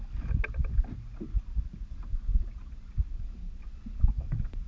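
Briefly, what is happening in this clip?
Water slapping against the hull of a small boat drifting at sea, with wind rumbling on the microphone and light ticks and knocks scattered throughout.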